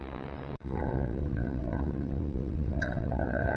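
Low rumbling noise on the camera's microphone, cutting out for an instant about half a second in, with a faint click near the end.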